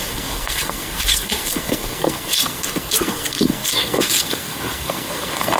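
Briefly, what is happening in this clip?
Dry, fibrous coconut palm leaf sheaths crackling and tearing as they are pulled apart by hand, with irregular crunches.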